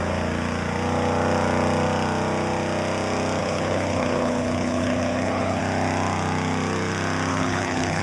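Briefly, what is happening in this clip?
Lifted pickup truck's engine revving hard as it churns through a deep mud hole on big tires.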